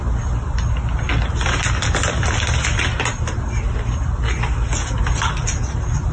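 Light clicks and crinkling as metal crochet hooks, their small cardboard boxes and tissue paper are handled, busiest about one and a half to three seconds in, with a few more clicks about four and a half seconds in.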